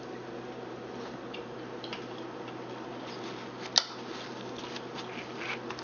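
Close-up mouth sounds of someone chewing a bite of burger: scattered soft, wet clicks and squishes, one sharper click a little after halfway. A steady background hum runs underneath.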